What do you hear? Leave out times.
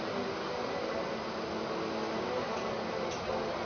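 Steady surf and wind noise with the drone of distant jet boat engines, several held tones that shift slightly in pitch.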